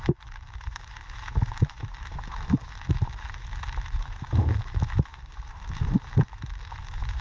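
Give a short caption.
Underwater ambience picked up through a diving camera's housing: a low rumble with irregular dull thumps over a steady hiss.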